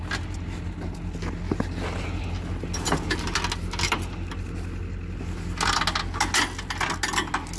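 Steel tow chain clinking and rattling as it is handled at a trailer tongue, in two bursts of clinks about a third of the way in and again toward the end. Under it, a pickup truck's engine idles with a steady low hum.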